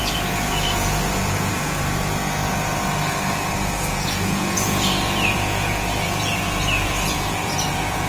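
Outdoor city ambience: a steady low hum with short bird chirps here and there.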